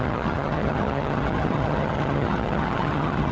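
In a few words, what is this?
surf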